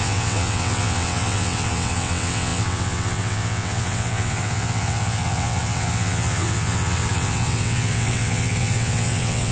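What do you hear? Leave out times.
Homemade wooden-framed band saw mill running, its drive motor giving a steady, very loud drone.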